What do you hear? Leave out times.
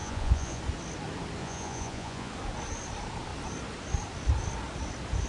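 Insects chirping in the grass.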